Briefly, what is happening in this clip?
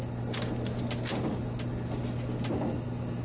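Running noise of a JR Kyushu 783 series electric limited-express train heard from on board: a steady low hum with irregular clacks and knocks from the wheels on the track.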